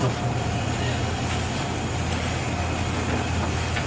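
Multi-ring gas burner running with a steady low rumble of flame. A brief light click comes just after the start.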